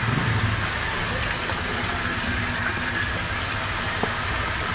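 Steady splashing hiss of water pouring from a pipe into a concrete fish tank, with a faint click about four seconds in.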